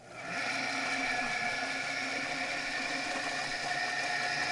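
Electric drum-style chicken plucker starting up and running, spinning birds against its rubber plucking fingers. It reaches full speed within about half a second, then holds a steady whine.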